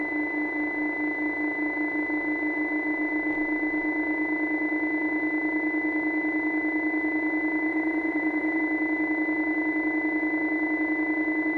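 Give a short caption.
A steady mechanical hum, heard underwater.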